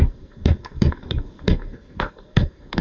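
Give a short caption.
A stylus tapping and clicking on a tablet screen during handwriting.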